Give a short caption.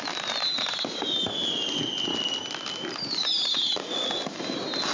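Aerial fireworks display: repeated bangs of shells bursting and crackling, with long high whistles that slide slowly down in pitch.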